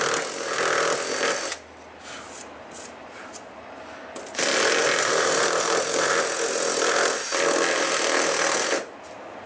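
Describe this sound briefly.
Cordless drill running under load, boring a 3/8-inch hole through a jet ski's hull in long runs.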